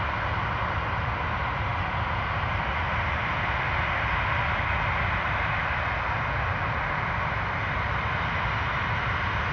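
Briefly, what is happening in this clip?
Ryanair Boeing 737 jet engines running at taxi power as the airliner rolls toward the runway.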